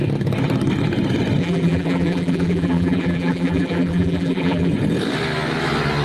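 Two drag-racing motorcycles revving on the start line, then launching hard off the line about four and a half seconds in.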